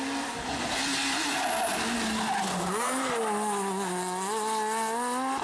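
Rally car engine at high revs, its pitch dropping and climbing again several times as it shifts and accelerates, with tyre noise over it.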